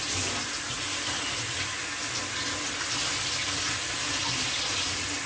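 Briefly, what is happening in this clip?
Water running from a tap into a sink, steady.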